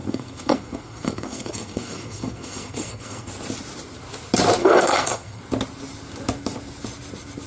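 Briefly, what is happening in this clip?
Hands handling paper and card on a cutting mat: quiet rustling and sliding, broken by a few sharp clicks and taps as pieces and tools are picked up and set down.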